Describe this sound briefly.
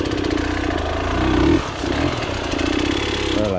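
Enduro dirt bike engine revved hard in quick rising and falling bursts under load as a stuck bike is worked free on a steep slope.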